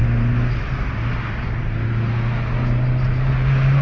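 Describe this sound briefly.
Car engine under hard acceleration, heard from inside the cabin over loud road and wind noise.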